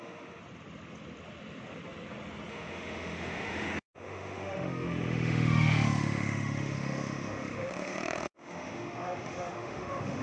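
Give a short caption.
Road traffic: vehicle engines swelling and fading as they pass by, several times. The sound is chopped into short segments by abrupt cuts.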